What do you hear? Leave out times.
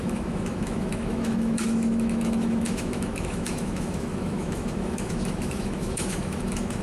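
Rapid touch-typing on a computer keyboard: a continuous patter of key clicks, with a few sharper, louder keystrokes standing out.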